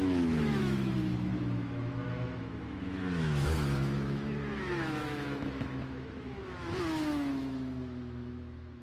Brands Hatch GP Circuit, West Kingsdown, Longfield, UK - WSB 2004 ... superbike qualifying ...
world superbikes 2004 ... superbike qualifying ... one point stereo mic to mini disk ...